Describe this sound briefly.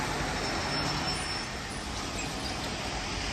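City street traffic: vehicle engines and tyres running past in a steady rumble.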